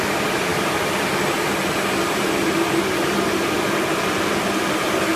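Steady whir and hum of a large flatbed printer's fans and vacuum-table blower.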